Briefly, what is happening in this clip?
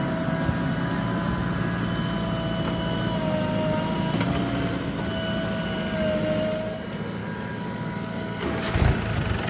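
Diesel engines of a JCB 3DX backhoe loader and a Swaraj tractor running steadily, with a whine that dips now and then.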